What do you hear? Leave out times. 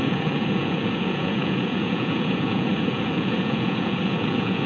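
Gas brazing torch flame burning steadily against the copper pipe joints of a refrigerator compressor, a constant rushing noise.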